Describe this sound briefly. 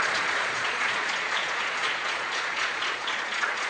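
Theatre audience applauding.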